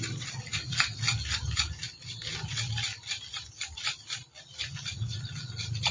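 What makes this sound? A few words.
knife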